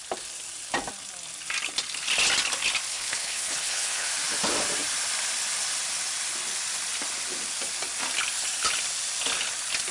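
Shrimp, garlic and onion sizzling in butter in a metal wok, scraped with a wooden spatula. About two seconds in, the boiled mussels are tipped in with a clatter of shells, then the pan sizzles steadily, with shells clacking as the spatula stirs them near the end.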